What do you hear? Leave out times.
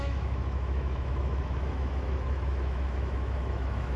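Diesel semi trucks rumbling as they pass slowly.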